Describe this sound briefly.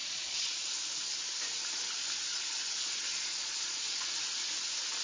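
Bombay duck (bombil) fish sizzling as it fries in hot oil: a steady frying hiss that does not let up.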